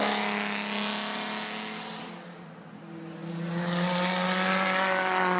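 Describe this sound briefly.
Historic Grand Prix racing cars passing at speed one after another. Each engine note swells, and its pitch rises and falls as the car accelerates and changes gear.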